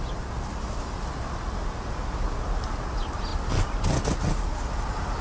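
Domestic canary giving a few faint, short chirps over a steady background hiss, with a brief rustle about three and a half seconds in.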